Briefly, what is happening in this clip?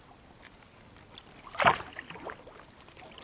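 Canoe being paddled on calm water.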